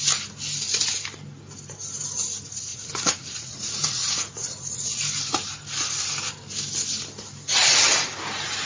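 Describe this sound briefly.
Hands crushing, squeezing and rubbing baking soda powder and packed chunks, making soft, irregular crunches and gritty rubbing. A faint steady low hum runs underneath.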